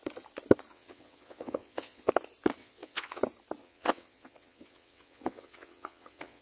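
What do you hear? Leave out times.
Irregular rustling and crackling of dry nest material, many small uneven clicks, as the birds shift about in the nest.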